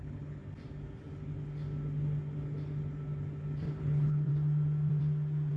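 A steady low hum, like a running motor or appliance.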